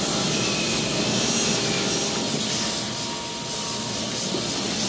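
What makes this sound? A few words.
background noise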